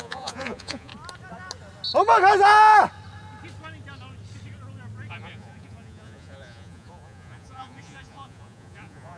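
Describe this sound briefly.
Loud, drawn-out shouting from a man's voice close to the microphone.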